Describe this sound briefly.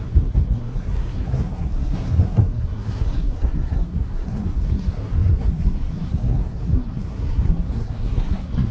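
Wind buffeting the microphone in a steady low rumble, over water rushing and splashing along the hull of a sailboat under way.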